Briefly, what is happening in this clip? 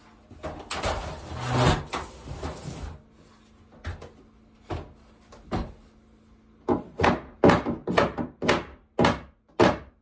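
Hammer blows on wooden ceiling boards as they are fitted overhead: scattered single knocks.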